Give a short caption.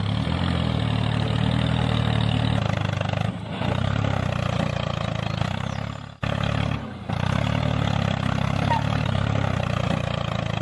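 Tractor engine sound running steadily.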